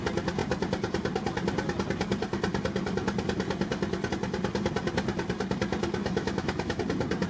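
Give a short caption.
A. D. Baker Uniflow steam traction engine working hard under load on a belt-driven Prony brake, its exhaust beating in a rapid, even rhythm.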